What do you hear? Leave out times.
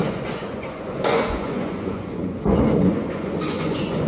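Manual pallet jack loaded with stacks of plastic crates being pushed over a steel dock plate and into a trailer: the wheels rumble and rattle and the crates clatter.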